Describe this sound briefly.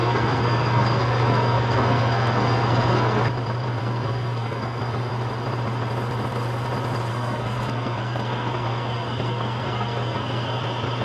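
Metal lathe running under a cut, a 3/8 in radius carbide insert turning a large spinning metal disc lubricated with cutting fluid: a steady motor hum under a dense hiss of cutting noise.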